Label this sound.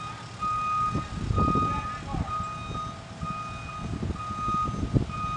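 backup alarm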